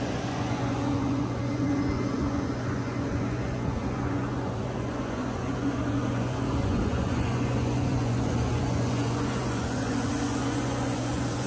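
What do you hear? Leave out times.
Steady drone of the wet-blasting rig's running compressor: a constant low hum under an even broad hiss, with no change in pace.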